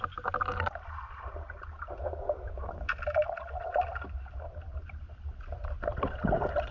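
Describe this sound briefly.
Water sloshing and gurgling around the camera as a spearfisher dives and swims.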